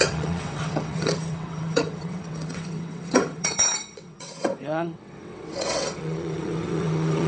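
Steel tyre spoon clinking and scraping against a cast-alloy motorcycle rim while a tubeless tyre bead is levered on, with sharp clicks every half second or so and a bright metallic ring about three and a half seconds in, followed by a short squeak. A steady low hum runs underneath.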